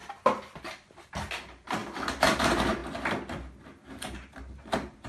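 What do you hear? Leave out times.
Hands working a VHS video recorder and a small CRT television: a string of plastic clicks, clunks and rattles from buttons and handling.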